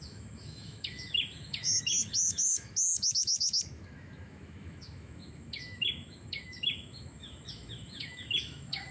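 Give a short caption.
Female black-winged flycatcher-shrike (jingjing batu) calling.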